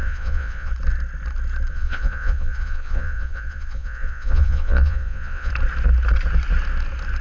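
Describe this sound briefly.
Downhill mountain bike ridden fast over a rough forest trail, heard from a helmet-mounted action camera: wind buffeting the microphone, with repeated sharp knocks and rattles from the bike over bumps and a steady high buzz underneath.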